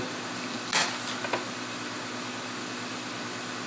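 One sharp knock of a kitchen knife striking a cutting board about a second in, as a lemon is cut, followed by a fainter tap. A low steady hum runs underneath.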